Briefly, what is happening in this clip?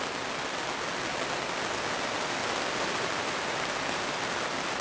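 Steady rain falling: a continuous, even hiss of rainfall.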